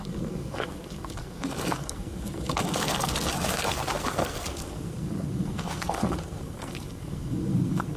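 A hooked bass thrashing and splashing at the water's surface beside a kayak, with one longer burst of splashing about three seconds in and a few short splashes after it.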